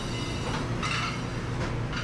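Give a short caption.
Commercial dishwashing machine running with a steady hum and rushing noise, over which plastic dish racks and dishes clatter and knock several times as they are loaded and pushed into it.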